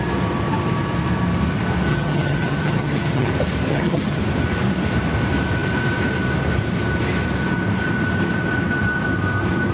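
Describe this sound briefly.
Loaded freight cars rolling past, with a steady, loud rumble and clatter of steel wheels on rail.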